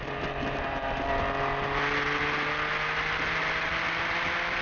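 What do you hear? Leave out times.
2009 Porsche 911 Carrera 4S's flat-six engine heard from inside the cabin at track speed, rising in pitch under full throttle and dropping back at each upshift, over road and wind noise.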